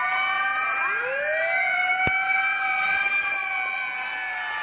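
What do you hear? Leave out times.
Several fire truck sirens wailing at once, their pitches rising and falling out of step with each other.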